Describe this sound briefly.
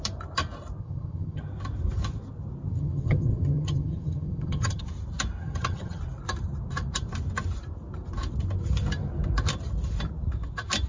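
Small metal clicks and scrapes as a hex key and a plug screw are worked into the rear differential casing of a BMW E30 by hand.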